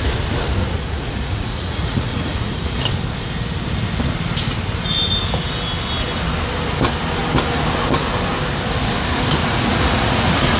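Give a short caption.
Steady low rumble of vehicle engines.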